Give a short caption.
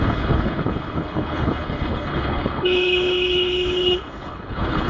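Rush of wind and engine noise from a moving motorcycle.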